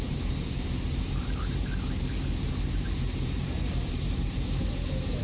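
Steady low machine drone, a motor running without change, with a single light tap near the end.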